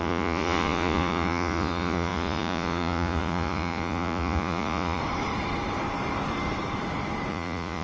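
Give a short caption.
Airbus A320 airliner's jet engines running at taxi power: a steady rush with high held whining tones, slowly growing fainter.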